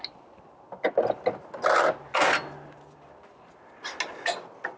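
Small metallic clicks and scrapes of hand tools and parts as a bicycle's rear derailleur and its shift cable are worked loose, with two louder scrapes about two seconds in.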